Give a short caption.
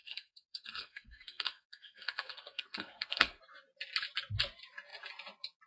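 Fingernails lifting adhesive tape and prying at the video cable connector on the back of a laptop LED panel: irregular small clicks and scratchy crackles with short pauses and a few soft knocks.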